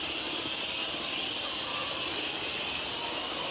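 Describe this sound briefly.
Pressure spray wand hissing steadily as it sprays fermentation liquid in a fine jet onto a heap of chicken manure.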